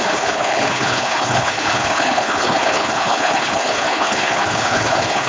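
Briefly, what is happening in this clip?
Ruwac WS2220 portable industrial vacuum running steadily with its hose at a lathe's cutting tool, drawing away nylon chips, together with the metal lathe spinning the nylon workpiece. A steady rushing noise with a steady whine through it, unchanging in level.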